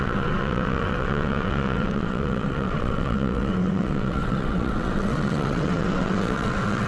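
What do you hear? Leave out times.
Street stock race car's V8 engine heard from inside the cockpit, running loud and steady at a nearly even pitch.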